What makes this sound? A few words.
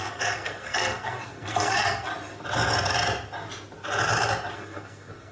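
scissors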